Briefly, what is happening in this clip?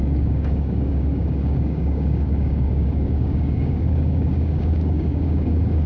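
Steady cabin noise inside a Bombardier CRJ 700 airliner descending on approach: a deep, even rumble of its two rear-mounted General Electric CF34 turbofans and the airflow past the fuselage.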